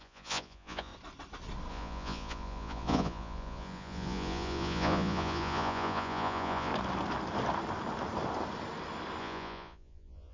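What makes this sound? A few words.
shovel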